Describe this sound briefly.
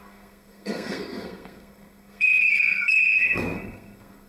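Karate referee's whistle blown in two short shrill blasts back to back.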